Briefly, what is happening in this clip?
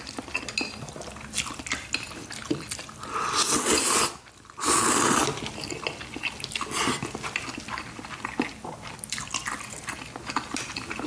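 A person slurping and chewing spicy instant ramen noodles, mouth sounds close to the microphone: a few long wet slurps.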